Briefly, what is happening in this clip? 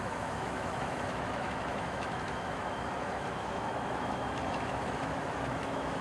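Car driving along a bridge deck.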